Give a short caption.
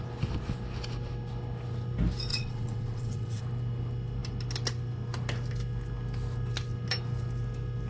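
Metal hand tools clinking and scraping on a YZ450F's engine while the oil drain plug is worked loose.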